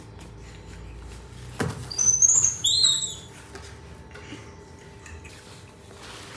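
A baby monkey squealing: a quick run of short, very high squeaks about two seconds in, just after a light knock.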